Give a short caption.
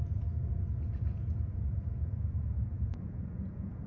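A steady low rumble, with a few light scrapes and clicks from footsteps on loose shoreline rocks and from handling fishing tackle.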